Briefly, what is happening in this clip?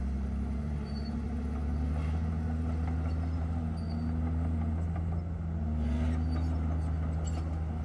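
Komatsu D51PX crawler bulldozer's diesel engine running under load as it pushes soil.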